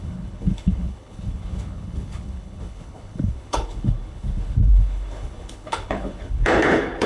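Wire potato masher pressing and chopping boiled potatoes against a countertop, making irregular soft knocks and thumps, with a quicker run of louder knocks near the end.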